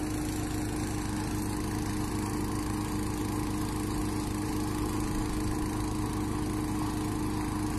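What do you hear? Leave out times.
Small engine of a track-side rail-welding unit running steadily.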